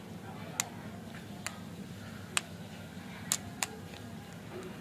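Hard bar-shaped lollipops clicking against each other and their sticks as they are handled: about six sharp, separate clicks at irregular intervals over a low steady hum.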